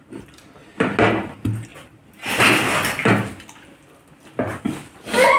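People eating at a table: slurping and the clink and knock of dishes in short scattered bursts, with a brief murmur of voices near the end.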